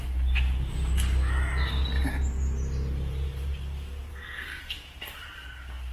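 A crow cawing twice, about three seconds apart, over a steady low rumble and a few scattered clicks.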